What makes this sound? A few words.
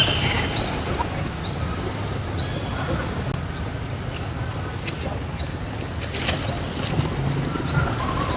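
monkey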